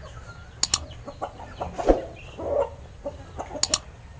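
A cotton shirt is shaken out with sharp fabric snaps, two quick ones about a second in and two more near the end, over hens clucking.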